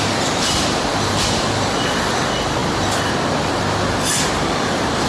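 Steady low hum over a rushing background noise, with a few brief scuffs about a second in and about three and four seconds in.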